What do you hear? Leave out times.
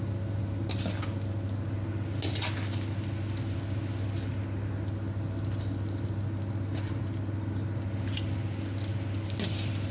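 Steel spoon stirring a warm flour, almond and grated-coconut mixture in a large steel bowl: soft scraping with about half a dozen sharp clinks of spoon on bowl.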